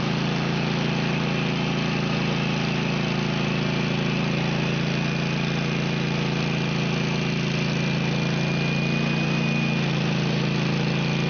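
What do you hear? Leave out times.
An engine running steadily at a constant speed.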